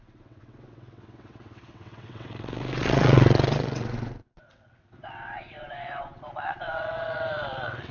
Sound effects > Vehicles
Xe Máy Vĩnh Khánh - Motorcycles 2025.01.16 14:25
Motorcycle trafic. Record use Zoom H4n Pro 2025.01.16 14:25
motor, engine, drive, motocycle